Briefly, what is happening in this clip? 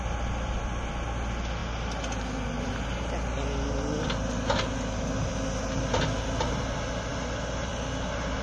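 Hyundai 140LC-7 crawler excavator's diesel engine running steadily as the machine climbs onto a lowbed trailer, its steel tracks and the ramp giving scattered clanks.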